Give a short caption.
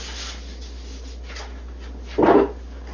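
Knocks and handling sounds on a stainless steel worktable as a wooden rolling pin is picked up and set against it.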